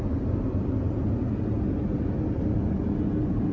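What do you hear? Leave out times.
Airbus A330neo in flight: the steady low cabin roar of airflow and engines, heard inside the aircraft.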